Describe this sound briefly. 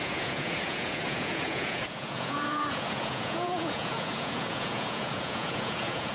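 Steady rushing of a small waterfall cascading over rocks.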